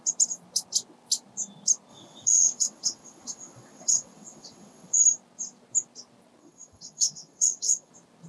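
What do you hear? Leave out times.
Bushtits giving short, high, thin contact calls.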